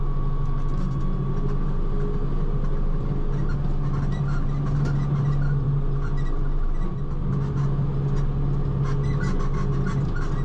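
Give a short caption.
Tractor engine running steadily with a PTO-driven rotary cutter (bush hog) mowing grass and brush, a constant low drone.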